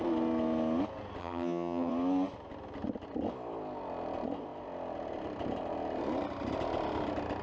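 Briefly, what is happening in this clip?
Dirt bike engine revving up and down again and again.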